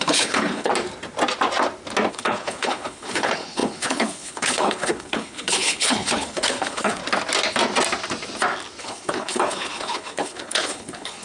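A sheet aluminium airbox panel being pushed and shuffled into place by hand in a car's engine bay: a run of irregular light knocks, clicks and scrapes as the metal bumps and rubs against the body panels.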